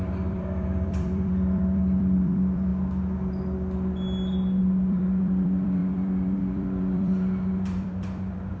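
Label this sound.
elevator pump motor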